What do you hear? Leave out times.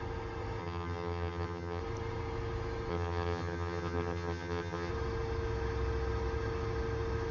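A vehicle engine running steadily at idle.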